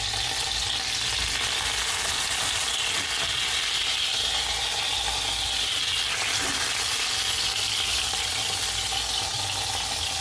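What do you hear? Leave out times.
Chicken thighs frying in hot oil in a nonstick pan: a steady sizzle, with a few faint clicks as the pieces are lifted out.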